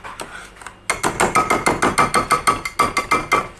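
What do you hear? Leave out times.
A wire whisk beating thick cake batter in a ceramic bowl.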